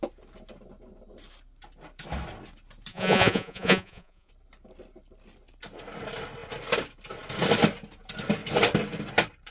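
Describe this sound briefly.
A dog rummaging at a plastic treat-dispensing toy on the floor, pushing it so the toy and the treats inside clatter and rattle.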